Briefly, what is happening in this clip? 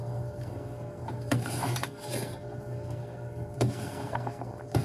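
Metal spoon scraping and clinking in a steel pot as boiled pork wontons are scooped out of the water, in a string of separate clinks over a steady low hum.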